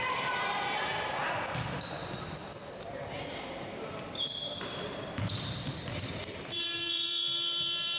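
Basketball bouncing and sneakers squeaking on a hardwood court, then the end-of-quarter horn sounds as one steady tone for about two seconds near the end and cuts off.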